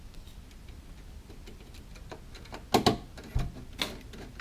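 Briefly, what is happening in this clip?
Irregular small metallic clicks and taps of a screwdriver and mounting screws on a metal CPU tower cooler as its screws are threaded in by hand, with a few sharper knocks now and then.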